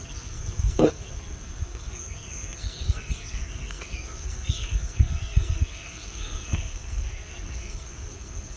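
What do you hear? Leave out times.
Outdoor summer ambience: a steady, high-pitched insect chorus with scattered small bird chirps.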